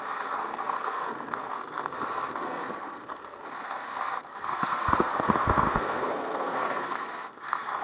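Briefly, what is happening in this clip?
HPI WR8 Flux electric RC rally car driving fast on gravel, heard from a camera on its roof.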